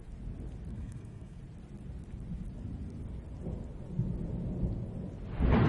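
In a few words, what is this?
rumble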